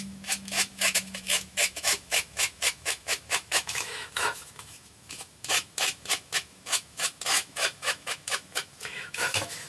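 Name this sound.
paper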